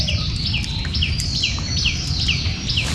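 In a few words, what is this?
bird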